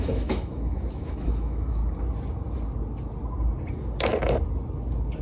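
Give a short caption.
Small makeup items being handled.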